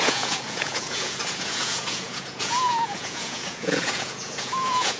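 Newborn long-tailed macaque giving two short, thin coo calls, each rising and falling, about two seconds apart, over light clicks and rustling in dry leaves.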